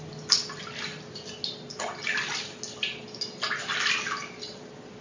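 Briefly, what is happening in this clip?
Hands scooping water from a ceramic basin and splashing it onto the face to rinse it, in a dozen or so irregular faint splashes with water dripping back into the bowl.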